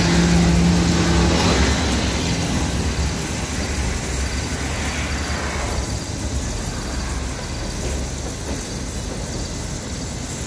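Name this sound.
vehicle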